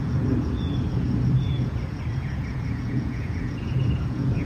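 Small birds chirping faintly: short high chirps about once a second, with a brief twittering run in the second half, over a steady low background rumble.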